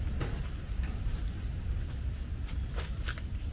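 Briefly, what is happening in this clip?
Outdoor ambience: a steady low rumble with scattered, irregular light ticks and taps.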